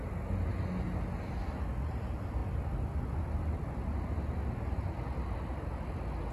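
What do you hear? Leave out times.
Steady outdoor rumble and wind noise, with a faint high hiss from the 2023 Range Rover's rear air suspension adjusting ride height.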